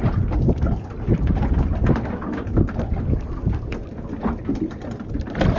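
Wind buffeting the microphone and water lapping against the hull of a small boat, with close crinkling and clicking from a plastic bag and a metal jig being handled.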